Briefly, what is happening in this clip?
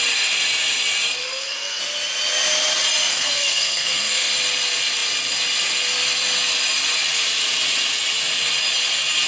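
Angle grinder with a cutting disc slicing along ceramic wall tiles, the motor tone wavering under load.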